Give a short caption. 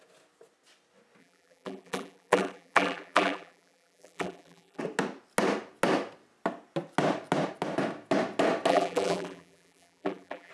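Hammer knocking on the wooden desk. A few light knocks come first.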